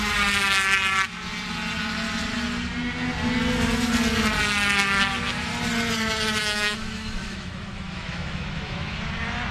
British Motorcycle Grand Prix 2003 ... free practice ... one point stereo mic to minidisk ... quite some buffeting ... time approx ...
Derby, United Kingdom, 11 July 2003